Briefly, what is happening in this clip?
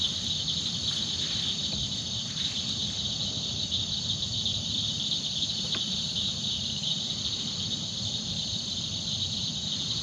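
Night insect chorus: a continuous, steady high-pitched trill of crickets and other insects, with a low steady rumble underneath.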